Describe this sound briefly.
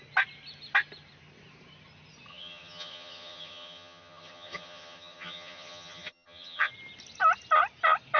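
Wild turkey calling: a few single loud notes.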